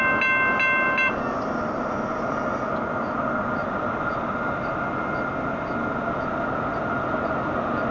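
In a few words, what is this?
crossing bell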